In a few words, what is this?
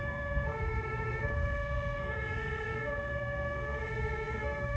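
siren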